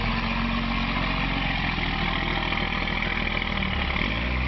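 Diesel pickup truck engine idling steadily, then starting to rev up about four seconds in.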